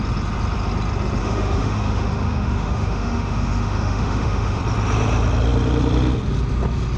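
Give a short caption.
Valtra 8550 tractor's six-cylinder turbo diesel engine running under throttle as the tractor drives. The engine note changes several times.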